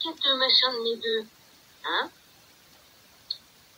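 Speech only: a woman's voice saying a few words in French, among them "attends", with one short click about three and a half seconds in.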